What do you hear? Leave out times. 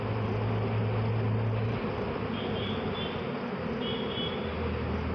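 Many honey bees buzzing around their wooden hives, a steady dense drone that shifts a little in pitch.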